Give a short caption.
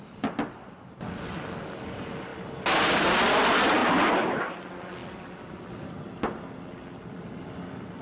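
2.75-inch rockets launching from an MD 530F Cayuse Warrior helicopter.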